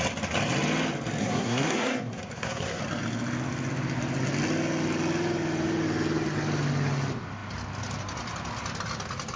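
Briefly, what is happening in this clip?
Off-road truck engines revving and pulling under load as a lifted black Jeep crawls up a pile of boulders.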